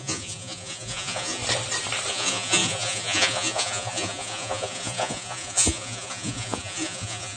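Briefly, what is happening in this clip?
Corn flakes deep-frying in hot oil in a wire-mesh skimmer dipped into an iron kadhai on a medium flame: steady sizzling with many small crackles.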